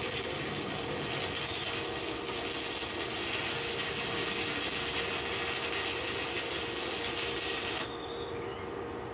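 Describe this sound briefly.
Electric arc welding on steel plate: a loud crackling hiss.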